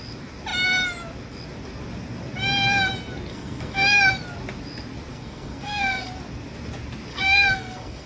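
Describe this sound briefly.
Street cat meowing repeatedly.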